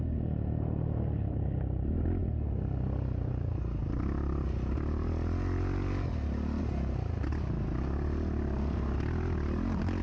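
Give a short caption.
Yamaha YFZ450R sport ATV's single-cylinder four-stroke engine running hard under racing load, its revs rising and falling with the throttle throughout.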